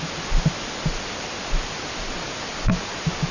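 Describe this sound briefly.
Irregular muffled thumps from a paintball player's footsteps and body movement through brush, picked up by the body-worn camera's mic over a steady hiss.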